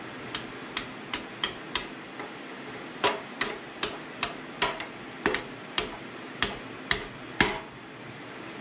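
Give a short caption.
Hand hammer tapping a carrier side shim into place in a Ford 8.8 differential housing to seat the carrier.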